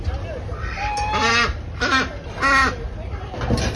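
Domestic geese honking: three loud calls in quick succession in the middle, over a steady low background rumble.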